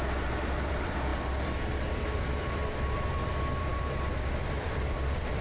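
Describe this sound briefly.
Steady low rumble of a truck's engine and road noise inside the cab while cruising, with a faint steady whine over it.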